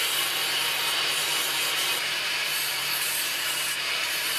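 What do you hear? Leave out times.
Bench grinder with a homemade belt-sander attachment running.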